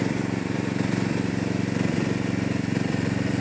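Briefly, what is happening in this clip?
Gravely 8163B garden tractor's engine running steadily under load as the tractor pushes mulch with its front plow blade.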